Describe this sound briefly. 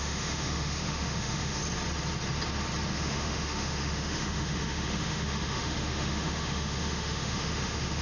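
A tire being pumped up through an air chuck on its valve stem, air hissing steadily, over the steady low hum of an idling engine.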